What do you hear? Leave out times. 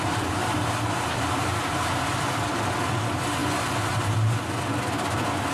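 Excavator-mounted hydraulic wheel saw with a segmented cutting disc grinding a cut into a quarry's rock floor, a steady gritty grinding over the running excavator.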